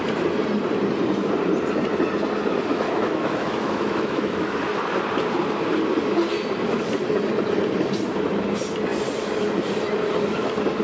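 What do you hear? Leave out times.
Freight train of insulated boxcars rolling past close by: a steady rumble and rush of steel wheels on rail with a clickety-clack over rail joints.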